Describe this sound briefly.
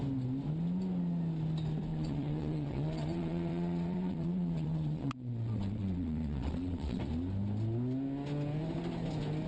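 Peugeot 206 RC Group A rally car's 2.0-litre four-cylinder engine heard from inside the cabin, driven hard through the gears.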